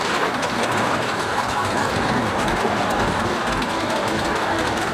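Hotteok batter rounds sizzling in oil on a flat steel griddle: a steady hiss, with a sharp click just after the start.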